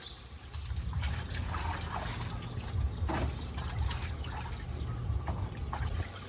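Water splashing and sloshing in metal basins as a cow's head and vegetables are washed by hand: scattered small splashes, with one sharper splash about three seconds in.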